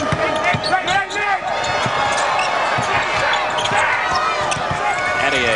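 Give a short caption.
Sounds of college basketball play on a hardwood court: sneakers squeaking in many short chirps as players cut and shuffle, and a basketball being dribbled, over a steady background of arena noise.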